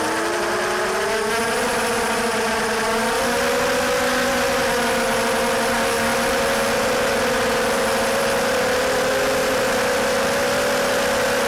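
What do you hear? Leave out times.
Quadcopter's four brushless motors (DYS 1806 2300kv) spinning Gemfan 5040 propellers, a steady buzzing whine picked up by the onboard camera and heavily distorted.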